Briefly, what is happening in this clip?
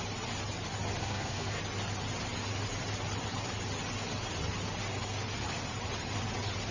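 Steady hiss with a constant low hum, the running noise of aquarium equipment such as a pump or filter.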